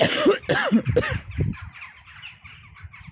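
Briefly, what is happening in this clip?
A person coughing hard, about four coughs in quick succession, with birds chattering faintly afterwards.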